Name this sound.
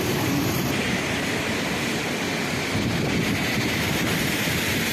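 traffic and river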